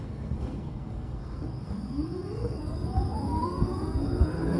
Sound effects > Vehicles
Tram driving near station at low speed in Tampere. Recorded with iphone in fall, humid weather.